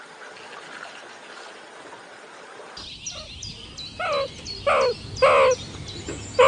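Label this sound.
lemur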